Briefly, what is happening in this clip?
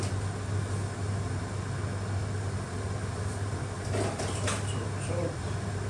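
A steady low hum in the kitchen, with a few faint knocks.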